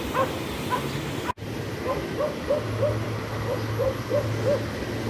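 Waves washing onto a sandy beach, with a run of short yelping animal calls repeating several times a second.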